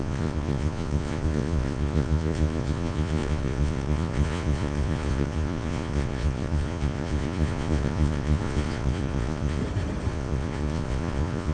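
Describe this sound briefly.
Jaw crusher running with rocks clattering and cracking between its jaw plates: a loud, continuous clatter of rapid knocks over a low rumble.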